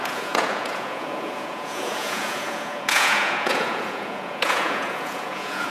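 Hockey goalie's skate blades scraping the ice in two sudden bursts, about three seconds in and again near five seconds, each fading out over about half a second. A couple of short knocks come in the first second.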